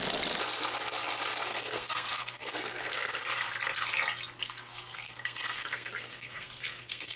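Water poured in a steady stream from a plastic pitcher into a glass bowl of sodium polyacrylate powder, splashing onto the swelling gel as the polymer absorbs it. The pouring sound gets softer about halfway through.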